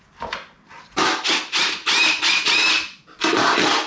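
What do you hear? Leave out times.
Hand ratchet wrench clicking as bolts are run in and tightened: a few single clicks.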